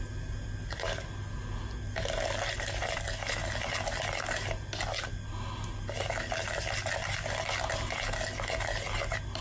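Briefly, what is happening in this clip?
Metal spoon stirring a thin honey, lemon juice and sugar sauce in a ceramic bowl, scraping and clicking irregularly against the bowl as the sugar is mixed in until even. A steady low hum runs underneath.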